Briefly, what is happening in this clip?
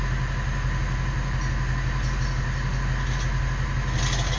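Bucket truck engine running steadily at idle.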